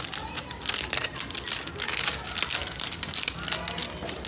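Fingernail and fingers scratching and picking at cotton manjha kite string wound on a plastic spool, making irregular crackling and scratching clicks.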